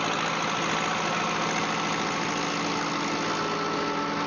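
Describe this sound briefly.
1953 Steyr 280 tractor's four-cylinder diesel engine running steadily under load while pulling a plough.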